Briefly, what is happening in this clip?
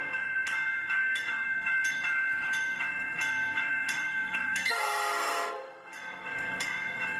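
The CN 1501 self-propelled track geometry car sounding its horn in four blasts, long, long, short, long: the grade-crossing signal. Between the blasts a crossing bell rings steadily with a fast even dinging.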